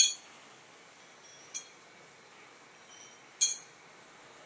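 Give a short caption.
Steel motorcycle sprockets clinking against each other as they are set down on a stack: five sharp metallic clinks with a short ring.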